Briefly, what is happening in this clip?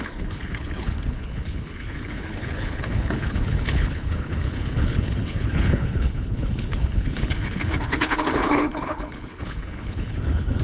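Wind buffeting an action camera's microphone, with scattered knocks and rattles from a mountain bike being ridden.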